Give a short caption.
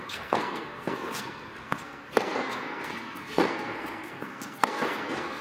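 Tennis rally.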